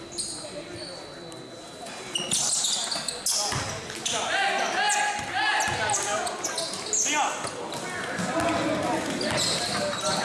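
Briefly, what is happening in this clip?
A basketball bouncing on a hardwood gym floor amid players' voices and shouts, echoing in a large gym.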